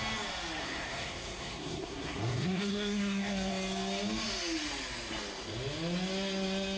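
Small paint roller squealing as it is pushed back and forth across a concrete floor, rolling on epoxy primer. The squeal holds a steady pitch, then sinks and climbs back twice as the stroke changes direction.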